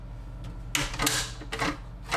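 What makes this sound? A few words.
coffee maker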